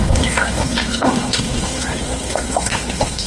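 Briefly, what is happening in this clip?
Slices of pork belly sizzling on a tabletop grill plate.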